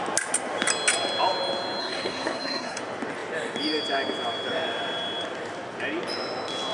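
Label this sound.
scoring machine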